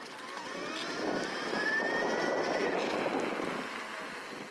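Bafang M600 mid-drive e-bike motor whining under power, rising in pitch as the bike accelerates and cutting off sharply about two and a half seconds in. Wind and road noise swell with the speed and then fade.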